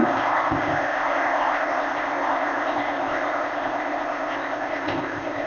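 Studio audience applause and laughter after a comedy joke: a steady, even wash that slowly fades.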